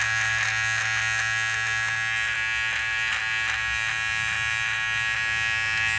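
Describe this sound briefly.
Rechargeable electric beard trimmer running steadily, a constant buzz, as its blades cut through beard and moustache stubble.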